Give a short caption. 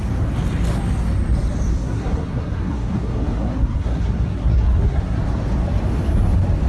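TTC subway car running between stations: a steady low rumble and rattle from the train, with a few sharp clicks.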